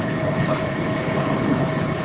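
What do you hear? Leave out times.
A machine running steadily, a constant hum with several steady whining tones over an even noise, and a few faint ticks.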